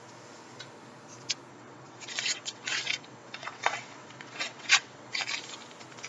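Small plastic bags of coloured sand crinkling and rustling as they are handled, in short bursts from about two to five and a half seconds in, with a few sharp ticks among them.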